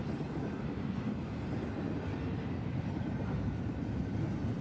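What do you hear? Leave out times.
Double-stack intermodal freight train rolling past: a steady rumble and clatter of steel wheels on rail.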